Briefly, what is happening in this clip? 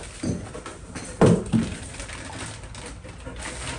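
Cardboard box and plastic packaging rustling and knocking as a new turn signal lamp is unpacked.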